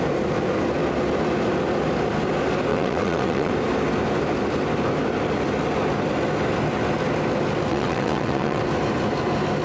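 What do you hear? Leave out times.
Diesel locomotives, among them Victorian Railways T-class T342, running as they pull a train slowly away along the platform. It is a steady, loud engine drone with held tones.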